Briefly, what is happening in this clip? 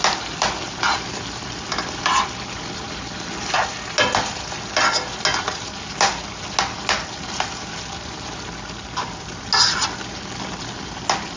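Minced chicken and eggplant being stirred in a frying pan over a faint steady sizzle, with irregular sharp clacks of the utensil against the pan.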